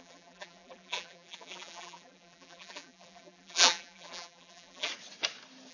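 A sheet of paper torn in half by hand: soft crinkling and small rips, then one loud rip a little before four seconds in, followed by light rustling as the two halves are handled.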